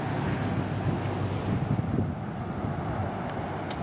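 Steady rushing noise of wind buffeting the microphone, over a low rumble of road traffic, with a brief sharp tick near the end.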